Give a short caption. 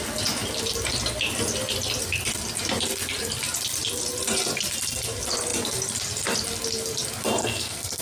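Moong dal fritters frying in hot oil in a metal kadai: a steady sizzle with frequent crackles and pops. Now and then a perforated steel skimmer clinks and scrapes against the pan as the fritters are moved.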